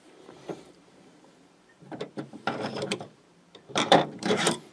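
Screwdrivers with plastic handles and steel shafts clicking and clattering against one another and the tabletop as they are picked up and set down in a row, in two bursts about two and four seconds in.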